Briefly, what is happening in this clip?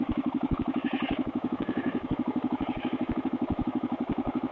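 Suzuki DR-Z400's single-cylinder four-stroke engine idling steadily at a standstill, a quiet, even run of quick pulses.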